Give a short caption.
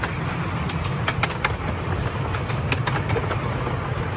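Miniature railway train running along its track, heard from aboard an open carriage: a steady low rumble with frequent short clicks and clacks from the wheels and carriages.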